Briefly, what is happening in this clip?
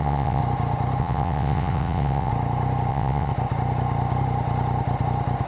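Yamaha MT-09's three-cylinder engine idling steadily.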